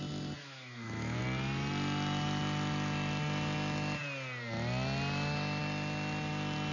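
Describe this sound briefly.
Mitsubishi TL33 33cc two-stroke brush cutter engine revving up to high speed and holding it, with two brief throttle dips.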